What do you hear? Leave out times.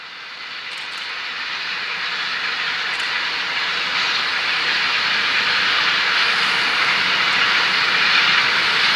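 Freight train of flat wagons rolling past.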